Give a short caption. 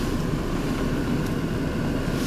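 Propane canister camp stove burning under a kettle, heating water.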